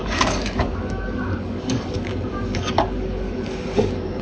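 Small scattered clicks and taps of hands sticking adhesive tape across a cracked iPhone 12 front glass, over a steady low hum, with one sharp click near the end.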